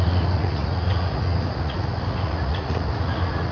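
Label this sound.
woodland ambience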